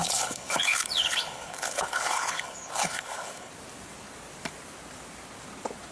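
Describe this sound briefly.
Cleaver chopping onion and green pepper on a thick wooden chopping board.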